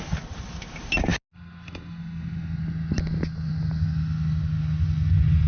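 After a few faint knocks and an abrupt cut, an engine runs steadily with a low rumble that grows gradually louder. Two sharp clicks come about three seconds in.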